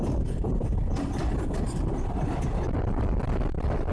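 Express train running at speed, heard from an open coach doorway: a loud, steady rumble of wheels on rails, with a quick run of clicks and rattles over it from about a second in. Near the end the coach runs into a tunnel.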